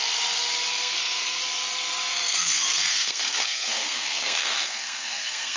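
Angle grinder running up to speed with a rising whine, then its wheel biting into a chromed steel bumper about two and a half seconds in: the grinding noise gets louder and harsher and carries on steadily.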